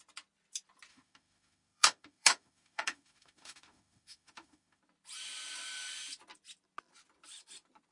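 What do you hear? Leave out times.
Compact cordless circular saw cutting plywood in short runs.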